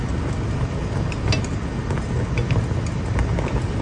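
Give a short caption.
Chicken wings boiling hard in Dr Pepper, the soda foaming and bubbling in a steady low rush. A few light clicks of chopsticks against the pot.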